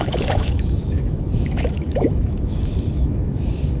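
A hooked fish splashing at the water's surface near the start as it is played in on an ultralight spinning rod, over a steady low wind rumble on the microphone.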